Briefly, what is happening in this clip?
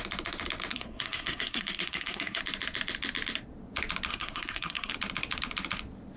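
Wuque Studio Promise87 tenkeyless mechanical keyboard, fitted with Ube Crinkle Cookie switches, an aluminium plate, supercritical plate foam and no case foam, being typed on fast: a dense, crisp run of keystrokes broken by a few short pauses.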